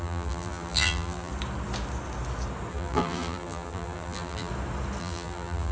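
Three light clinks of kitchen utensils or dishes, near the start, around a second in, and midway, over a low steady hum.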